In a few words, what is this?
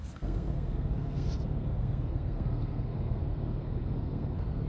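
rumble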